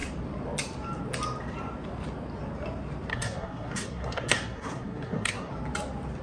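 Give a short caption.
Close-miked eating.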